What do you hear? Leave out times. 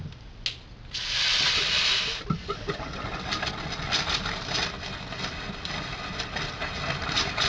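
A/C flush solvent being forced under pressure through the disconnected compressor lines.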